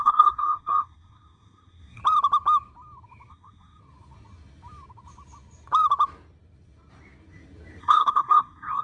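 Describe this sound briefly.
Zebra dove (perkutut) cooing.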